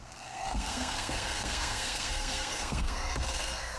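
Small battery-powered motor, a red mini desk vacuum run over a freshly scratched lottery ticket to clear the scratch-off shavings. It spins up about half a second in with a rising hum, runs steadily with a hiss and a few light ticks, and begins to wind down near the end.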